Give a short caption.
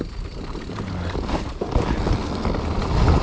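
Mountain bike descending a dirt trail: wind buffeting the camera microphone over the rumble and rattle of tyres and frame.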